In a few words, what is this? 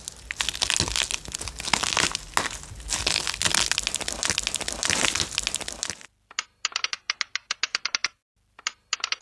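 crackling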